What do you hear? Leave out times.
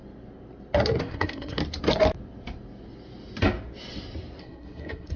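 Clicks, knocks and rattles of a plastic supplement bottle and a large plastic water jug being handled.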